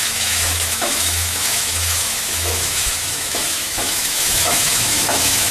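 Chopped carrots, beans, onion and green chillies sizzling in oil in a nonstick pan, stirred with a wooden spatula that scrapes softly against the pan.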